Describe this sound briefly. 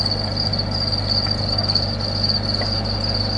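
A crowd of home-bred feeder crickets calling together in one continuous, high-pitched chirring, with the males singing in their breeding season. The noise is incredible, with a steady low hum beneath it.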